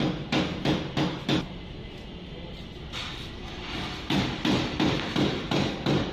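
Repeated hammer blows at a steady pace of about three a second, ringing a little; they stop for roughly two and a half seconds about one and a half seconds in, then start again.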